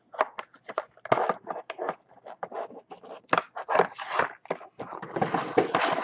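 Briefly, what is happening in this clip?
Toy packaging being handled and torn open by hand, a Kre-O Transformers pack.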